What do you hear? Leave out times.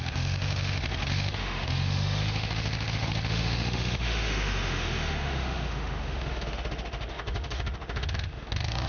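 Diesel engine of an Ostrówek K-162 loader running under load as the machine is driven and steered.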